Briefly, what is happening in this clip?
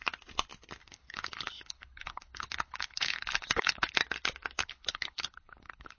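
Adhesive tape handled and peeled close to the microphone: rapid, irregular sticky crackling, in louder stretches with short lulls.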